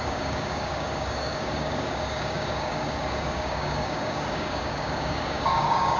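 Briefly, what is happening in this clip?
Train sounds on an HO scale model railroad: a steady mix of running noise and held tones.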